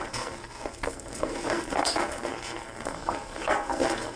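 Light rustling and small clicks of servo wires and plastic plug connectors being handled inside a foam RC jet's fuselage, with one sharper click late on.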